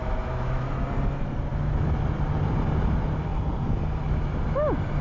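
BMW S1000RR's inline-four engine running steadily at road speed, with wind rushing over the microphone. A short tone rises and falls once near the end.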